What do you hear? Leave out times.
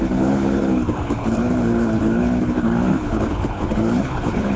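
Dirt bike engine running continuously, its pitch rising and falling again and again as the throttle is opened and closed over rough ground, with wind hiss on the helmet microphone.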